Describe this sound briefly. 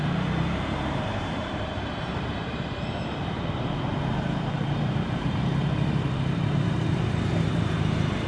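Jet engines of a Boeing 787 Dreamliner airliner landing, a steady rushing drone.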